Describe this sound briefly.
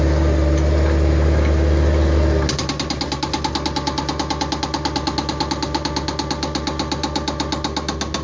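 Bobcat skid-steer's hydraulic breaker hammering a concrete step with rapid, steady blows.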